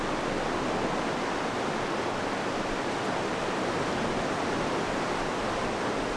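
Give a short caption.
Steady rush of a fast mountain river running through a narrow rock gorge.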